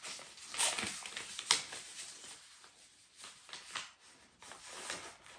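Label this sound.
paper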